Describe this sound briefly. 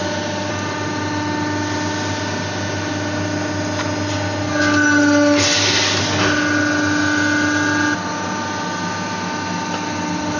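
WC67K hydraulic press brake running with a steady whining hum from its hydraulic pump.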